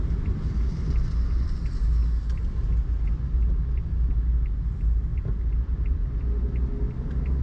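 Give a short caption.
Car driving through rain-soaked city streets, heard from inside the cabin: a steady low drone of engine and road, with tyre hiss off the wet road that swells now and then.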